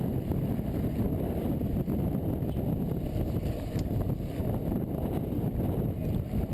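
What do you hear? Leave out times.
Wind buffeting a mountain bike's handlebar-mounted camera microphone, mixed with the bike's tyres and frame rattling over a dirt and gravel track.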